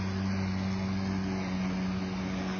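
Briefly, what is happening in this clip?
EGO battery-powered push mower's electric motor and blade running at a steady pitch while cutting grass, a constant hum.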